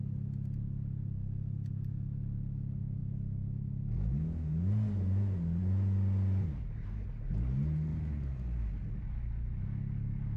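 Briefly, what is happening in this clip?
Turbocharged Honda D16 four-cylinder idling.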